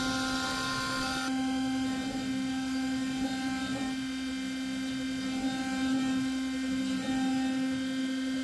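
Spindle of a homemade CNC milling machine running steadily as a small end mill cuts a brass workpiece: a steady tone with a faint hiss above it, the hiss dropping away about one and a half seconds in.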